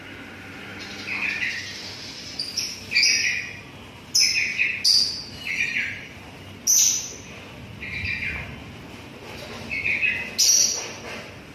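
A lovebird chick about 17 days old giving short, harsh chirping calls again and again at an uneven pace. A few louder, shriller cries stand out, around the middle and near the end.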